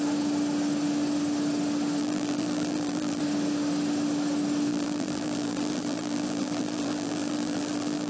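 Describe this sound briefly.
Epilog laser engraver running while raster-etching cardboard: a steady mechanical hum with one constant low tone as the laser head shuttles back and forth over the sheet.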